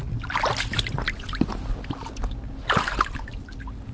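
Water sloshing and splashing as rubber boots wade through a shallow tide pool, with a louder splash about three seconds in.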